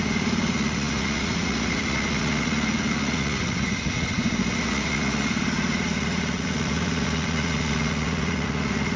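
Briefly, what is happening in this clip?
A 1985 Pontiac Fiero's 2.5-litre Iron Duke four-cylinder runs on fuel poured by hand into its throttle body, because the fuel injection isn't delivering.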